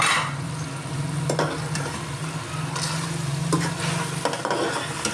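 Mutton pieces sizzling in ghee in a pot as a slotted metal spatula stirs in freshly added ground spices and crushed whole garam masala. The spatula clinks and scrapes against the pot several times, loudest just after the start, over a steady low hum.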